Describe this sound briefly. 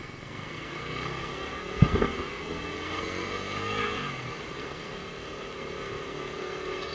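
Suzuki Raider R150 single-cylinder engine riding in traffic, its pitch rising and falling again and again with throttle and gear changes.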